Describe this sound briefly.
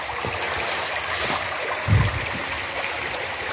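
Steady rush of flowing stream water.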